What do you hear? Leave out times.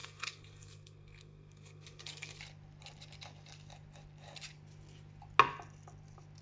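A small knife slicing through a begonia leaf on a wooden cutting board, faint crisp cutting and scraping several times as the midrib is cut out.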